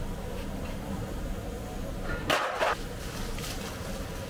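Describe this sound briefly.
Rice tipped from a perforated metal tray into a large aluminium pot of hot water.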